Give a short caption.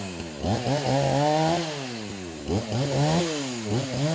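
Mini excavator's engine running steadily.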